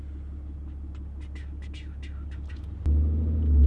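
Ram pickup's engine heard from inside the cab: a steady low drone, then about three seconds in the throttle is opened hard and a loud low engine rumble jumps up, swelling further near the end as the truck pulls away with good traction.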